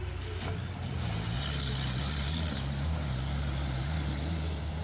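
Small homemade tractor's engine running hard as it ploughs through deep mud, its pitch stepping up and down with the throttle. There is a rush of spraying noise about two seconds in.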